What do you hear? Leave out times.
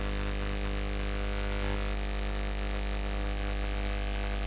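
A steady, loud machine hum with several held tones stacked over a low drone.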